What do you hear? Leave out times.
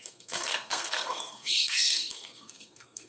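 Dry fava (lima) bean pods being broken open by hand: irregular papery crackling, with the hard seeds clicking as they drop onto a ceramic plate.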